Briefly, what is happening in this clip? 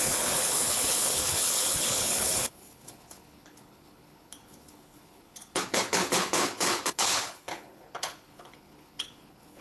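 Hacksaw strokes rasping through a small metal rod clamped in a vise.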